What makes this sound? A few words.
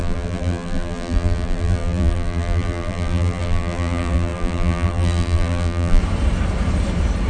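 freight train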